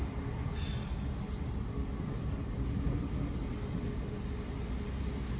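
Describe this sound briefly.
Steady low rumble of a Thameslink electric multiple-unit train running, heard from inside the carriage.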